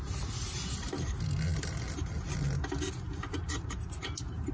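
Light clicks and knocks of the EGR control solenoid and its metal bracket being handled and pulled out of the engine bay, most of them in the second half, over a steady low rumble.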